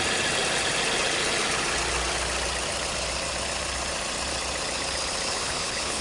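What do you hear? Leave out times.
Toyota ist (NCP60) four-cylinder VVT-i petrol engine idling steadily, heard close up in the open engine bay.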